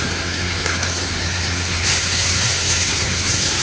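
Onion-tomato masala sizzling in a non-stick pan as cooked porridge is added and stirred in with a wooden spatula; the sizzle grows louder about two seconds in, with a couple of faint spoon clinks near the start.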